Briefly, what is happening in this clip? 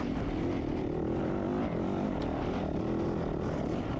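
2020 Yamaha YZ450F dirt bike's single-cylinder four-stroke engine running under way.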